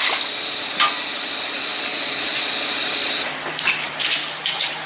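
Metal shovel blade scraping and slapping thick wet flood mud, first off concrete steps, then in a run of short scrapes and knocks as the mud is pushed across a floor from about three seconds in. A steady high hiss runs under it and stops at that point.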